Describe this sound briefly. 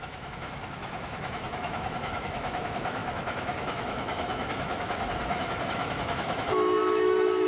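12-inch gauge live steam locomotive drawing closer, its running noise growing louder, and blowing its steam whistle as a chord of several notes.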